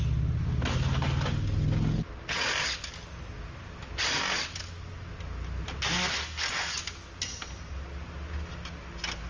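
A cordless drill/driver runs steadily and stops about two and a half seconds in. Then come three short, loud scraping clatters and a scatter of clicks as parts are worked loose from a large office copier.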